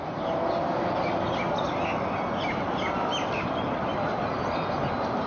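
Outdoor ambience fading in to a steady background rumble, with small birds chirping in many short, quick calls over it.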